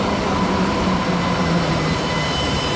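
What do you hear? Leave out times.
Coupled Alstom Citadis 305 trams passing close at low speed.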